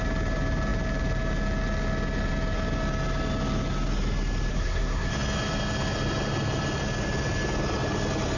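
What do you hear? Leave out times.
Helicopter rotor and engine running loud and steady, heard from inside the cockpit as it comes in to land on snow.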